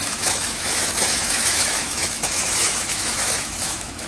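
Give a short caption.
Thin white packing wrap crinkling and rustling steadily as it is handled and folded by hand, with many small crackles.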